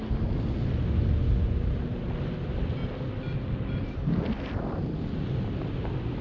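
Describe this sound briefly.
Wind buffeting the microphone of a camera on a flying paraglider's harness: a steady low rumble.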